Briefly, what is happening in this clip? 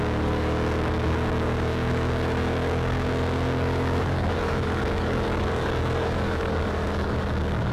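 Yamaha TRX850's 849 cc parallel-twin engine pulling under load, heard from onboard the motorcycle with wind rush over it. The engine note climbs slowly and dips briefly a few times.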